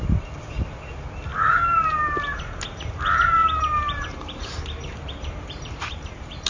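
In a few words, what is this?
pet animal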